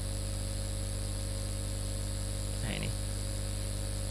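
Steady electrical mains hum with several overtones and a constant background hiss on the recording, with a brief vocal sound about two and a half seconds in.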